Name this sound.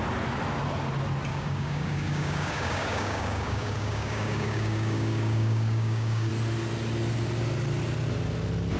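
car engine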